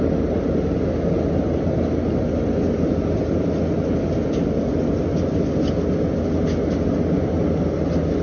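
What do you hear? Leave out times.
New Holland 3630 tractor engine running steadily under load while driving a PTO straw reaper that chops and blows straw, the engine running without a turbocharger.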